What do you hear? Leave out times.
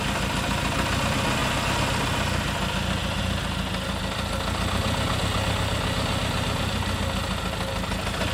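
Saab 9-3's Ecopower turbocharged four-cylinder engine idling steadily, filmed for an engine problem.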